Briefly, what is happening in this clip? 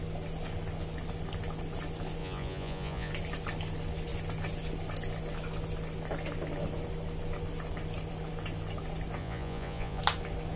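Thick blended tomato and pepper sauce bubbling in a pot on the stove, with scattered soft pops and a few sharper clicks over a steady low hum.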